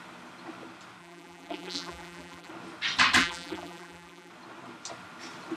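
Domestic sewing machine stitching slowly and faintly, set to its slowest speed with the foot pedal held all the way down, a pace she calls way too slow for free-motion quilting. A brief louder noise about two and a half seconds in.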